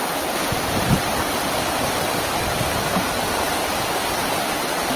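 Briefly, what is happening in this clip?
Shallow mountain stream rushing steadily over rock.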